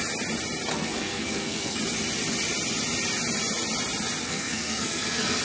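Steady mechanical hiss and hum of a parallel milking parlour's milking machines running while cows are milked.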